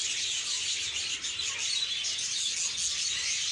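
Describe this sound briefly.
A large flock of budgerigars chattering all at once: a dense, continuous high chirping that holds steady with no pauses.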